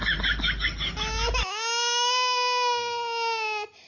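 A loud, long wailing cry, held at one pitch for about two seconds and sagging slightly before it stops near the end. It follows about a second and a half of rapid pulsing chatter.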